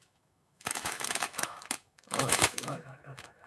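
Small clear plastic zip-lock bags crinkling and rustling as they are handled, in a quick run of crackles about half a second in.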